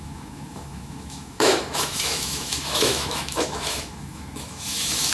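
A kitchen knife cutting along the sealed edge of a shipping box: a sharp click about one and a half seconds in, then a run of short scraping rasps as the blade works along the seam.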